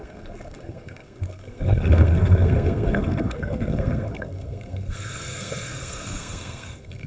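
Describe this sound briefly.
Scuba diver breathing through a regulator underwater.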